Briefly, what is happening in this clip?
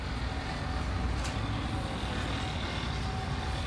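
City bus engine running as the bus moves slowly along the street, a steady low drone over street traffic noise.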